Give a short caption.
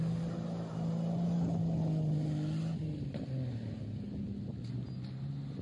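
Off-road 4x4's engine running under load and revving as it wades through shallow water, the engine note rising and falling several times, with water sloshing around the wheels.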